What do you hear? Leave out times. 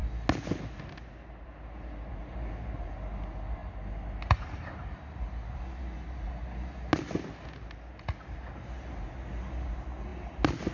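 Aerial fireworks shells going off in a display.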